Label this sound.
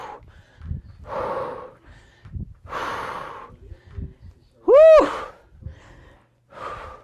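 breathing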